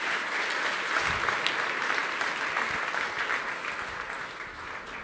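Large audience applauding, easing off slightly toward the end.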